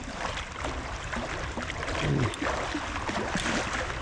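Shallow river riffle running over stones, a steady rushing, with scattered small clicks and one brief low sound about two seconds in.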